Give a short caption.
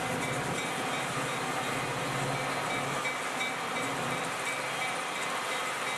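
Union Pacific diesel switcher locomotive moving slowly, hauling Metra bi-level gallery coaches.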